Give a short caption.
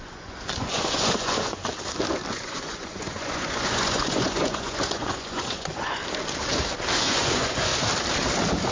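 Rustling and clattering of cardboard boxes and plastic packaging being rummaged through, a dense run of crackles and knocks that swells and ebbs.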